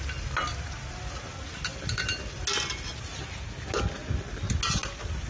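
Metal spatula and ladle stirring in a stainless steel pot of fish and greens, with a handful of sharp metallic clinks and scrapes against the pot over a low steady background rumble.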